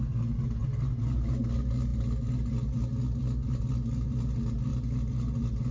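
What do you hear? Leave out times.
Chevrolet pickup's cammed 6.0 V8 idling steadily after a remote start, a constant low exhaust rumble.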